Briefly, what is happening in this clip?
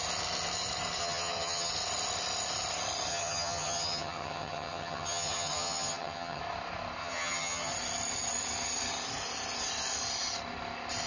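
Homemade bench grinder, an electric motor spinning a fine sandpaper disc, running with a steady hum while the cut edge of mirror glass is ground on it. A scratchy hiss of glass on abrasive comes and goes as the piece is pressed on and eased off.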